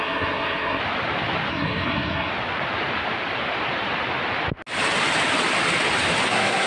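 Heavy tropical rain falling steadily, an even hiss. About four and a half seconds in, at a cut, it becomes louder and brighter.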